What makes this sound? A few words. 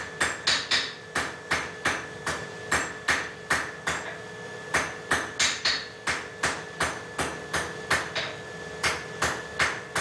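hammer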